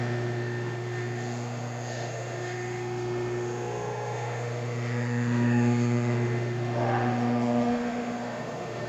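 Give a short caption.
Steady electrical hum, a low buzz with a row of evenly spaced overtones.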